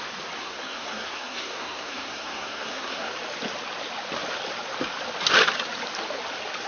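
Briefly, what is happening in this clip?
A steady, even hiss of background noise.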